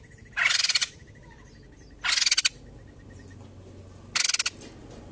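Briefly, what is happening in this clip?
White-crested laughingthrush giving loud, harsh rattling calls in short bursts, six in all.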